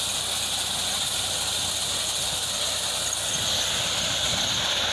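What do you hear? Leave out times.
Fiat 480 diesel tractor running steadily under load with a front-mounted reaper cutting standing maize and sorghum fodder; a steady high-pitched whine from the machinery sits over the engine.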